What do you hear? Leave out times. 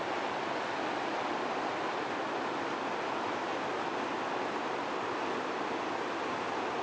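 River in flood, a steady rush of muddy floodwater pouring in rapids over a submerged road.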